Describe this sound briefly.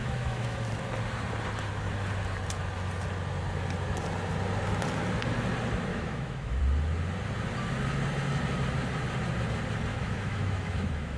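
2013 Range Rover's engine running steadily at low revs as the SUV crawls over a sandy rut.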